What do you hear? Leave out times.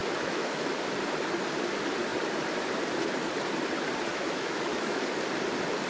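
Small rocky mountain creek running over stones and shallow riffles: a steady rush of flowing water.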